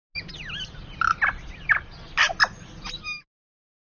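Recorded birdsong: a rapid run of chirps and whistles with quick falling glides over a low rumble. It starts suddenly just after the start and cuts off abruptly after about three seconds.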